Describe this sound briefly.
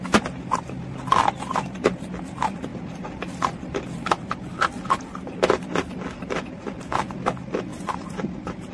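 Close-miked crunching and chewing of a hard, brittle clay chunk coated in creamy paste.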